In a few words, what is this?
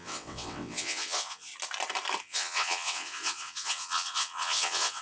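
plastic packaging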